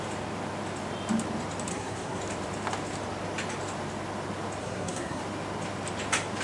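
About half a dozen sharp, spread-out clicks of a computer keyboard being used, over a steady background hiss.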